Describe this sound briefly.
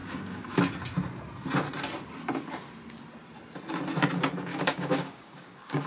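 Black+Decker cordless drill boring through the wooden top of a hollow archtop guitar body.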